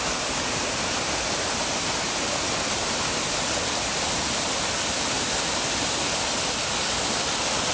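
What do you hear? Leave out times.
Torrent of a swollen mountain stream rushing over rocks and small cascades: a steady, loud, unbroken wash of white water.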